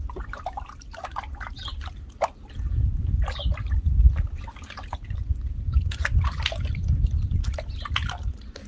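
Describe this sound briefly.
Water splashing and dripping in a plastic tub as a puppy is bathed by hand: many small, irregular splashes and drips as water is scooped and rubbed through its fur.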